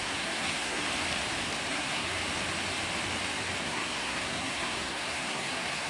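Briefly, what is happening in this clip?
Flood-swollen river rushing and churning in rapids through the piers of a debris-clogged bridge after heavy rain: a steady, unbroken rush of water.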